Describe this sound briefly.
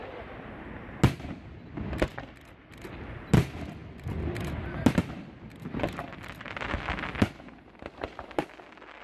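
Fireworks display: aerial shells bursting one after another, dozens of sharp bangs at irregular intervals with a continuous rumble between them.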